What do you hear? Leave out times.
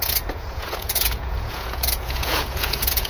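Hand ratchet clicking in repeated short strokes as it turns a socket on the oil sump bolt under a BMW F10 M5's engine, a bolt that was done up very tight.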